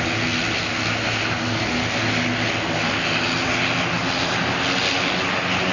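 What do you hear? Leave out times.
CASA C-295's two Pratt & Whitney Canada PW127 turboprop engines and propellers running as the aircraft slows and taxis after landing.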